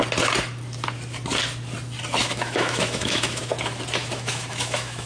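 Wire whisk beating a thin batter in a glass mixing bowl, its wires clicking rapidly against the glass, stopping about half a second in; a few scattered light clicks follow.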